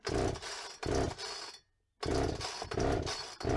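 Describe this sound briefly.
Two-stroke Husqvarna chainsaw being pull-started: several loud bursts of cranking and sputtering that die away between pulls.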